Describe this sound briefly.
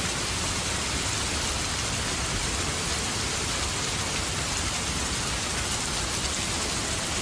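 Heavy downpour of rain falling steadily.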